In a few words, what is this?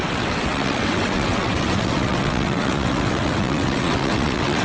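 surf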